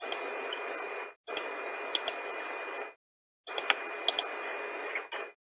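Computer mouse clicking, about seven sharp clicks with some in quick pairs, as curves are picked one by one on screen. Behind them is a faint microphone hiss that cuts in and out.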